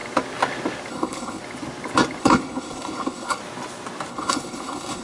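Small irregular clicks and ticks of a screwdriver and screws on the sheet-metal case of a PC power supply being opened, with two sharper metallic clicks close together a little over one and a half seconds in.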